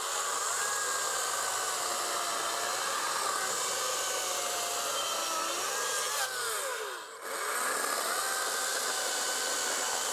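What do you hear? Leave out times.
Harbor Freight Atlas 40V 16-inch brushless battery chainsaw running and cutting through small logs. Its motor pitch dips and recovers as the chain goes into and out of the wood, winding up under the load of the cut.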